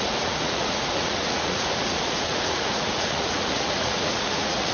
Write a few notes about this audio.
Stream of sound, Cicadas sound, Hot weather, Zoom H2n MS+XY